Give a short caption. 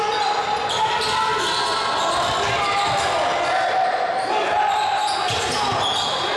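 Basketball game in a gym: the ball bouncing on the hardwood court, sneakers squeaking in short sweeps, and players and bench calling out, all echoing in the large hall.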